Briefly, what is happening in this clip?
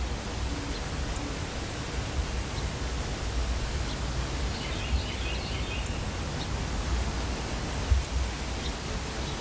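Steady outdoor rushing noise in woodland.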